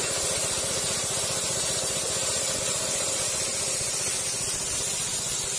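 Combination grass chopper and grain hammer mill running at speed, driven by a small petrol engine, grinding dried corn into meal: a steady, loud rushing din with a fast low pulsing underneath.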